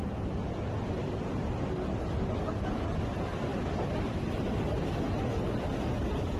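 Sea waves breaking and washing up a beach: a continuous rushing surf that swells a little about halfway through.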